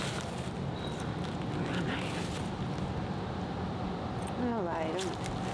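Handbags and a plastic bag being handled, with short rustles and clicks, over a steady outdoor background rumble; a voice speaks briefly near the end.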